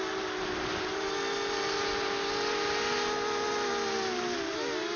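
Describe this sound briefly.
Small FPV quadcopter's brushless motors and propellers whining, heard from the craft's own camera, the pitch rising and falling with throttle.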